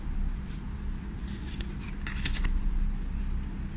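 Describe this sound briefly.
Magic: The Gathering cards sliding against one another as a hand flips through a small stack one card at a time.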